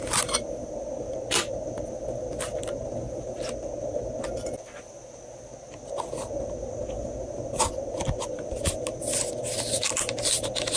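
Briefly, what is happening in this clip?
Thin clear plastic being handled and peeled by hand, crinkling and crackling.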